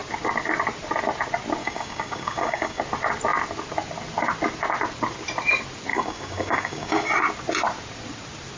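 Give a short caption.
Water boiling hard around kibbeh balls in a metal pot: dense, irregular bubbling and popping, with a metal spoon now and then clinking against the pot.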